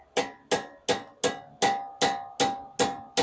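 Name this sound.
hammer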